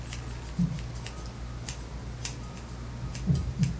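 Grooming shears snipping a dog's coat in short, irregular cuts, over a steady low hum. Two brief low sounds come near the end.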